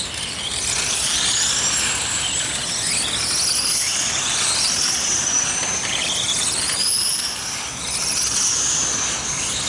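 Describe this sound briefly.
Electric radio-controlled race cars lapping a circuit.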